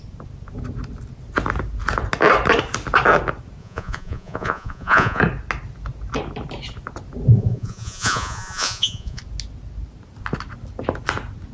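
Hands handling and squeezing a rubber balloon filled with liquid slime ingredient, the latex rubbing and crackling in irregular bursts. About eight and a half seconds in there is a short hiss as the contents squirt out of the balloon's neck.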